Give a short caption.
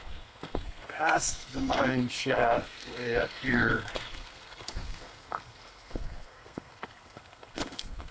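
Footsteps on a loose gravel and rock path, with a man's voice breaking in several times with short, unclear vocal sounds.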